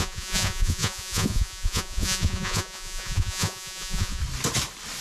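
Rice being threshed by hand: bundles of cut paddy stalks beaten down again and again onto a tarp-covered floor, irregular sharp thwacks a few times a second as several people strike at once.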